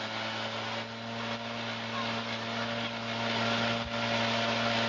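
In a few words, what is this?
leaf blower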